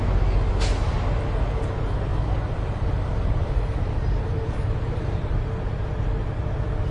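Steady low engine rumble with a faint thin hum over it, and one brief sharp click about half a second in.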